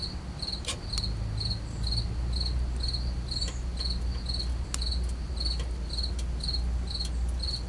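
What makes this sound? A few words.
cricket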